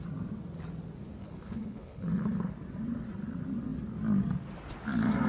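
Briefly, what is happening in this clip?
Bison bulls bellowing in the rut.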